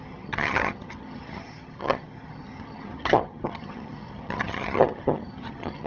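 Steel trowel scraping up and spreading mortar and bricks being set into the mortar bed: a quick run of short scrapes and knocks, roughly one every second, over a steady low hum.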